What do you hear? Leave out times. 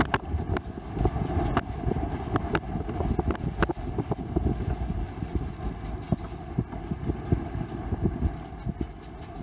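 A vehicle's engine idling with a steady low rumble.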